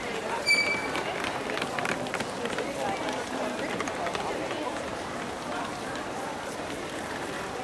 Hoog-Catharijne CS en Leidseveer, Utrecht, Niederlande - steps and cases 2
listen to the waves of people arriving and leaving - this recording follows as third to steps, steps and cases